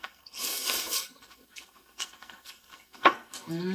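A person slurping spicy dressed noodles in one hissy pull about half a second in. A sharp click a little after three seconds, then a short vocal sound of even pitch near the end.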